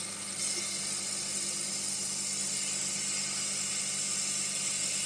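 Hot air rework gun blowing a faint, steady hiss of hot air onto a laptop motherboard, heating the solder to seat a replacement MOSFET. The hiss cuts off near the end.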